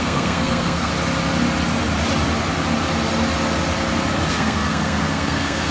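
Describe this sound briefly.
Junjin JJRZ50-5.16HP truck-mounted concrete boom pump running steadily while pumping concrete.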